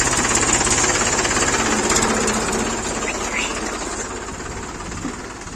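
Mahindra 275 DI TU XP Plus tractor's three-cylinder diesel engine running with a rapid clattering beat, growing quieter as the tractor pulls away.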